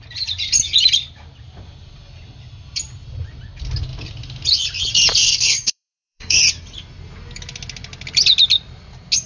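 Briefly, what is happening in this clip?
African lovebirds calling in an aviary: quick, high-pitched chirps in irregular clusters, with short pauses between them.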